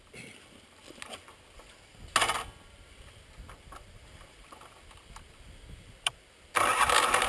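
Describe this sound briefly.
A few clicks and a knock.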